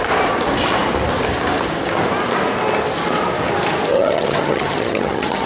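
Children's dance shoes clicking on a wooden stage as they walk and run into place, many quick irregular taps, with audience chatter underneath.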